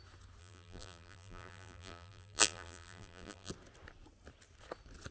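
Footsteps on a dirt and gravel road, a step about every half second, with one much louder sharp click about two and a half seconds in, over a steady low rumble.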